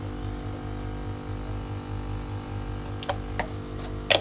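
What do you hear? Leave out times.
Steady low hum with a faint pulsing, from an unseen source in a small kitchen.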